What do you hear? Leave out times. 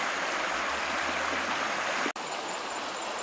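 River water flowing.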